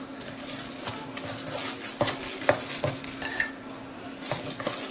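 Gloved hand mixing raw ground pork and chopped cilantro in a stainless steel bowl: wet squishing with irregular scrapes and taps against the bowl.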